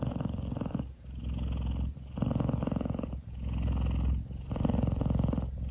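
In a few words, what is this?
cat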